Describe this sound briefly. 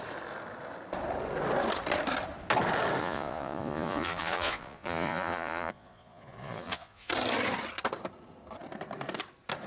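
Skateboard urethane wheels rolling over rough pavement, broken by sharp wooden clacks of the tail popping and the board and wheels slapping down on landings, many times over.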